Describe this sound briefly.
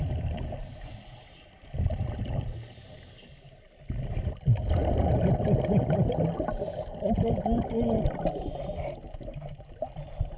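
Scuba regulator breathing heard underwater through a camera housing.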